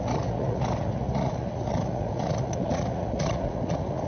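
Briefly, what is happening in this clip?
Horse cantering on a dirt arena: hoofbeats in a steady rhythm.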